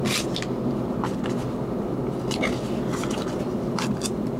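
A thin plastic card sleeve being handled, giving a few faint, scattered crinkles and ticks over a low steady hum.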